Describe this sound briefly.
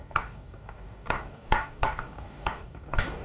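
Scattered clicks and knocks of a small driver working the screws of a clear acrylic 3D printer frame.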